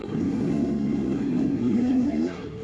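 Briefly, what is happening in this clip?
Beta X Trainer 300 two-stroke dirt bike engine revving up and down in low gear over rocks and roots, the clutch being slipped to keep the power smooth and the tire from spinning.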